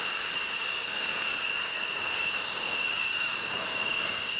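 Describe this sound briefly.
F-16 fighter jet engines running at ground idle: a steady high-pitched whine over a constant rush of exhaust noise.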